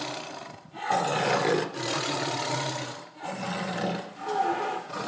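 Tiger roaring, a run of long low roars about a second each with brief breaks between them.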